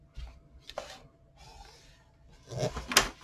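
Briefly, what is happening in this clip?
Cardstock and chipboard rubbing and scraping as a cylindrical bottle is run along the paper to press it down.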